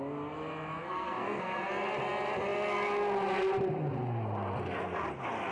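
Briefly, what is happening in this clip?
Drift cars' engines revving hard, their pitch repeatedly rising and falling as the drivers work the throttle through the slides, with more than one engine at once.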